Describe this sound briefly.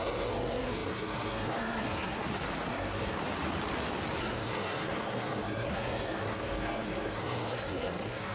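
Rainwater pouring off a building in a thick torrent and splashing onto paving, a loud steady rushing noise.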